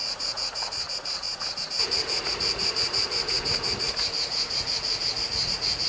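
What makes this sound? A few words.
cicada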